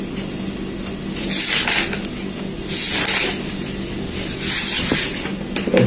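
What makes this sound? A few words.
rustling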